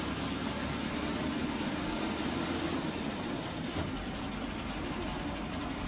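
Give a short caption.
Bus engine and road noise, steady and continuous.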